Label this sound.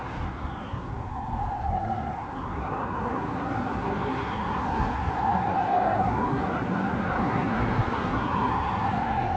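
fire engine siren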